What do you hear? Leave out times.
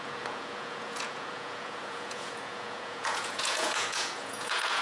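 Small plastic and metal parts being handled on a workbench.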